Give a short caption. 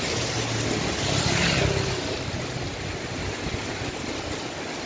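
Heavy rain pouring onto a street and pavement, a steady hiss.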